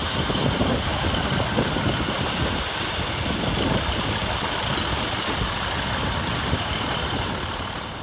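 Two coupled ScotRail Class 156 diesel multiple units running past, a steady rumble of diesel engines and wheels on rail that fades in the last second or so.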